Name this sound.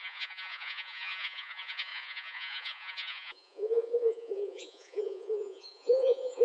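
quail chick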